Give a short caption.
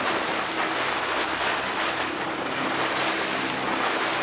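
Small boat's engine running steadily under way, with the rush of water along the hull.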